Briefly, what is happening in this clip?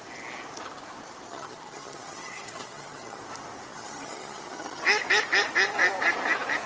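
A large flock of ducks and swans calling on the river in a steady background murmur.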